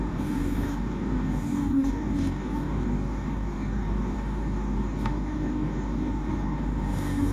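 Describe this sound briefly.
Backhoe loader's diesel engine running steadily.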